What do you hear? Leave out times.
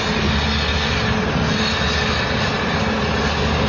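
Steady low diesel drone of the Backacter 1100 pontoon-mounted long-reach hydraulic excavator working.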